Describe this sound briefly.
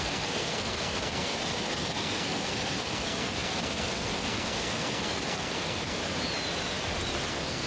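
A steady outdoor rushing noise, like running water or wind, with no distinct events, its level jumping abruptly a few times.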